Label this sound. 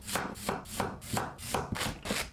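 cleaver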